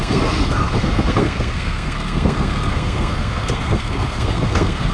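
Wind buffeting the microphone on a moving boat, over a steady low rumble from the boat and water, with a couple of faint clicks late on.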